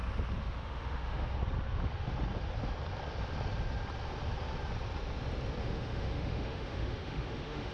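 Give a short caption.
A Jeep Wrangler's front tyre splashing through a shallow creek crossing.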